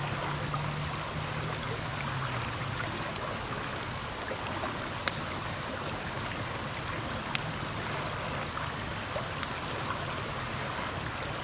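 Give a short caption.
River water rushing steadily over rocks, with a high, even insect drone above it and a few sharp crackles from a wood campfire.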